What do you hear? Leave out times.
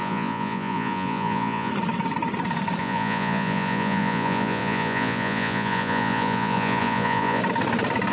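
A 5-inch gauge miniature steam locomotive hauling riding cars approaches and passes, its running sound growing steadily louder.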